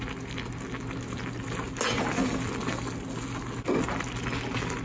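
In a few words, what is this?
pot stirring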